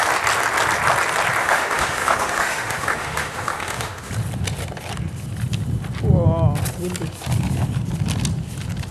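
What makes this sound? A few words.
applause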